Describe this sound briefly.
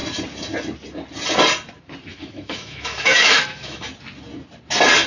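A block of cheese grated on a small metal hand grater: clusters of quick, sharp scraping strokes with short pauses between them.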